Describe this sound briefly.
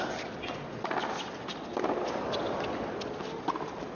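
Tennis rally on a hard court: a serve.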